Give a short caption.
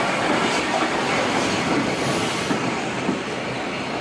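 S&DJR 7F 2-8-0 steam locomotive No. 53809 running into the station with a train of coaches.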